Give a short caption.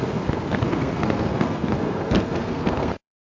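F/A-18F Super Hornet's twin jet engines running loud at full power as it is catapult-launched off the carrier deck and climbs away, with a few sharp cracks in the noise.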